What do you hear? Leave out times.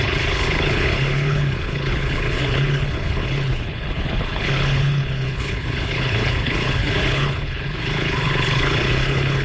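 KTM Duke 200's single-cylinder four-stroke engine running at low, fairly steady revs as the motorcycle rides a dirt track, the note rising and falling a little with the throttle, over the rumble of the tyres on loose ground.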